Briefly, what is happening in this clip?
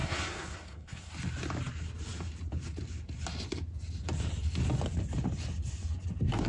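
Hands rustling and crinkling a plastic vapor barrier and a sheet of closed-cell foam as the foam is pressed into place against a car door's inner panel.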